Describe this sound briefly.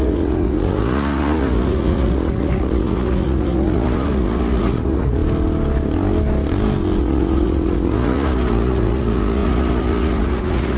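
Dirt bike engine being ridden hard, revving up and down repeatedly as the throttle is worked.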